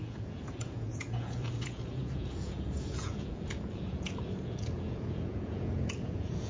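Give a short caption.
Close-up eating sounds: chewing with wet mouth noises, and a metal spoon clicking and scraping against a ceramic plate in scattered short clicks, over a steady low hum.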